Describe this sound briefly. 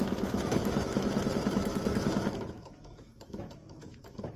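Baby Lock Visionary embroidery machine stitching small dots of a design.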